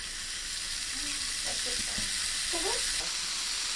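Beef sizzling steadily as it cooks, a continuous frying hiss.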